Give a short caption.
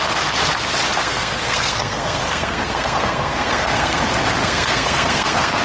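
Car driving along a rough track.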